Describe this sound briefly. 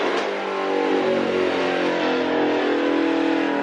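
Cammed, supercharged Corvette Z06 V8 at full throttle on a chassis dyno, its note climbing steadily with the revs.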